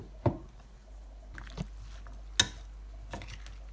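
Metal spoon stirring a wet chopped salad of cucumber, tomato, onion and carrot in a glass bowl: soft squelching with several scattered clicks of the spoon against the glass, the sharpest about two and a half seconds in.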